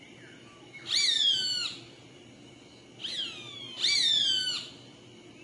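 Roadside hawk calling: three drawn-out, nasal screams that fall in pitch, the first about half a second in and the other two close together near the middle, the middle one shorter and weaker.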